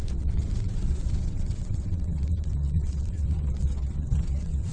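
Cabin noise of an Embraer ERJ-145 airliner on its landing roll: a loud, steady low rumble of the engines and the wheels on the runway. A brighter hiss comes in right at the end.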